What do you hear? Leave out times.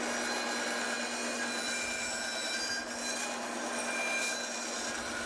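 Bandsaw running and cutting a wooden spoon blank: a steady motor hum under the hiss of the blade in the wood, with faint whistling tones from the blade.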